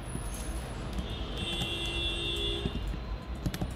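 A few faint clicks of computer keys and mouse as a command is copied and pasted, over a low background hum, with a faint high steady tone through the middle.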